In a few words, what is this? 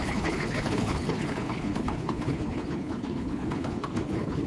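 train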